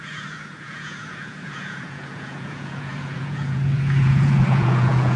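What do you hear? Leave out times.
A large flock of crows cawing continuously, many birds calling over one another.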